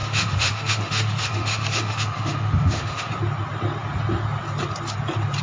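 Cucumber, skin on, being grated on a flat metal hand grater: quick rasping strokes, about four or five a second, growing sparser in the second half.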